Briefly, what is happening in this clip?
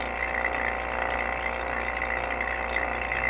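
Two-stage JB DVM-142JB vacuum pump running a test pull-down toward deep vacuum, in the low hundreds of microns.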